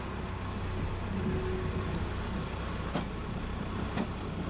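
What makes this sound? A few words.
railcar engine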